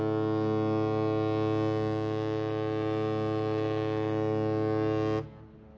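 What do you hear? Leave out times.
A ship's horn sounding two long, steady, loud blasts.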